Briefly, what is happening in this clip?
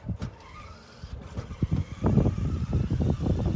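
A 12-volt electric ride-on toy truck driving across concrete with a small steel flatbed trailer behind it.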